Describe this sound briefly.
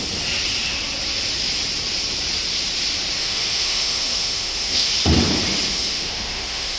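Automatic linear bottle washer rinsing inverted plastic edible-oil bottles, its jets giving a steady high hiss.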